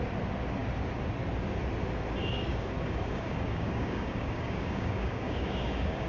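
Steady rumble and road noise of a moving vehicle, even throughout.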